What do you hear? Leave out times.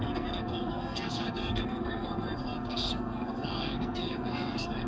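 Steady road and engine noise heard from inside a car cruising on a freeway at about 70–75 mph, a constant drone with no sharp changes.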